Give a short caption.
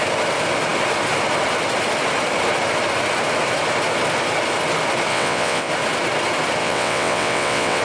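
SAFO DNAA 140 log-rounding machine running, a steady, even mechanical noise.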